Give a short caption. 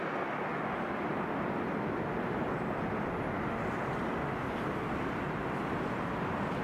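Jet airliner engines on landing approach.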